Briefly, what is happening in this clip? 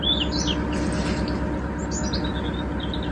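Small birds chirping on and off, over the steady low drone of the narrowboat's diesel engine.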